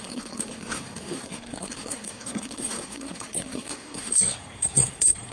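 Knitting needles and wool worked by hand while a row is purled: faint ticks and rustling, then a run of sharper clicks of the needles in the last two seconds.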